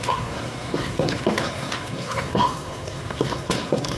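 Marker pen writing on a white board: faint, irregular scratchy strokes, with a few short squeaks as the tip drags, once near the start and twice a little past the middle.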